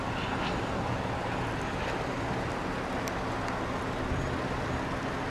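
Steady outdoor rushing noise, with a faint low hum underneath.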